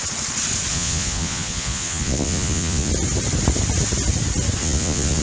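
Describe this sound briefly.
Shallow floodwater on a road splashing and churning as a vehicle drives through it, with wind rumbling on the microphone.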